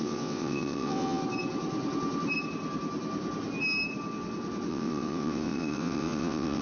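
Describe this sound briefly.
JR Kyushu 415 series electric train coming to a stop at the platform, its underfloor equipment giving a steady pulsing hum.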